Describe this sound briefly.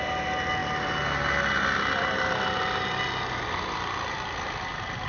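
Dutch level-crossing warning bells ringing steadily while the half barriers lower.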